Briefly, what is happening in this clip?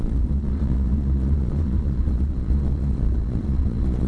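Wind and road noise from a Honda CTX1300 motorcycle cruising at highway speed, with a steady hum from its V4 engine underneath.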